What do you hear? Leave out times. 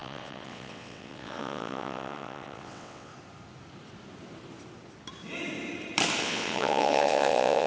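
Badminton players talking and calling out to each other, with a few sharp cracks of rackets hitting the shuttlecock scattered through.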